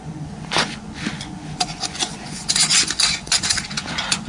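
Light clicks, scrapes and scratchy rustling of metal camp cookware being handled while coffee is made, then a man starts humming near the end.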